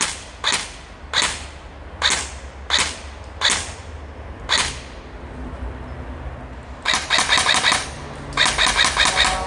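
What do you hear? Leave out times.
Airsoft gun firing: a quick string of about eight shots.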